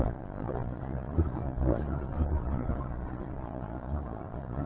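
Steady low rumble and hum inside the cab of a subway train standing at an underground platform, with faint, irregular platform noise over it.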